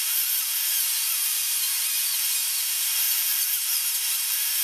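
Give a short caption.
Handheld rotary tool with a cutting wheel grinding through plywood, a high whine whose pitch wavers as it bites.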